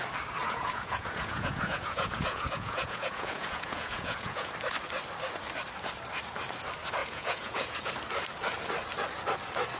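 Dog panting, with many short, irregular clicks and crunches through it.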